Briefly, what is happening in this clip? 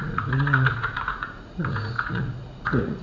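Typing on a computer keyboard: quick runs of keystrokes broken by short pauses.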